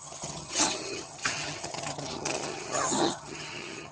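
A dog making faint short whines near a hedgehog, one of them rising in pitch about three seconds in.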